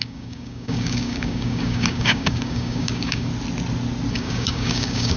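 Gloved hands prying at an iPod mini's aluminium casing, giving a few faint, scattered clicks and ticks over a steady low hum that comes in about a second in.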